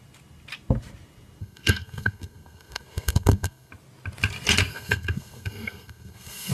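Hard plastic Lego Technic pieces clicking and clacking against each other and a tabletop as a Lego handgun is handled: a scattered series of sharp clicks, bunched around one and a half, three and four and a half seconds in, then a short rush of hiss-like noise near the end.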